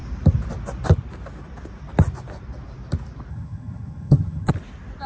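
A football being kicked and struck: about six sharp thuds at uneven intervals, the loudest about a second and one and a half seconds in.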